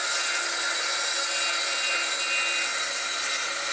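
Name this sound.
track saw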